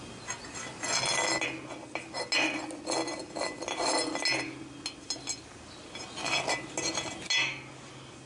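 Small heat-blued steel blocks clinking and knocking as they are handled on a wire rod and set down on a board, in several bursts of sharp metal-on-metal and metal-on-wood contacts.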